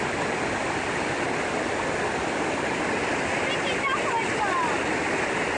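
Fast-flowing Niagara River current rushing past the shore, a steady, even wash of water noise.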